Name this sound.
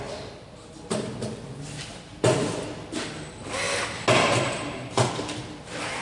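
metal knocking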